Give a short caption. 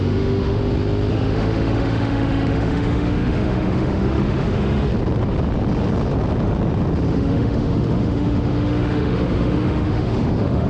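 Aprilia Tuono V2's V-twin motorcycle engine running under way.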